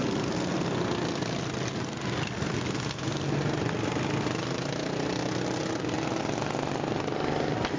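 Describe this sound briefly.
Small engines running as miniature parade vehicles drive past: a four-wheeler, a low go-kart-style car and little cars.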